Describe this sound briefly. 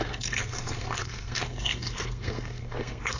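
Close-miked chewing of sushi: many small irregular wet clicks and soft crunches from the mouth, with a steady low hum underneath.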